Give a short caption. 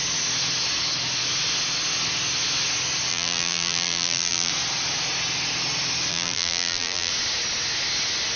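Handheld angle grinder running against a rusty steel tube frame, grinding the metal: a steady high whine over harsh grinding noise.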